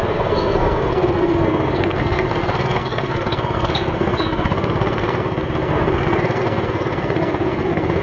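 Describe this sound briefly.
Go-kart's small single-cylinder engine running steadily under way, its pitch shifting up and down a few times as the throttle changes.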